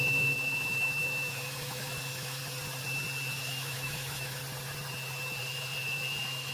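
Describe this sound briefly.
Random orbital sander with a dust-extraction hose sanding an epoxy resin tabletop.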